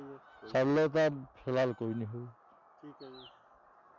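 A man speaking in short, loud phrases, the loudest about a second in and again just before two seconds, with quieter words at the start and about three seconds in.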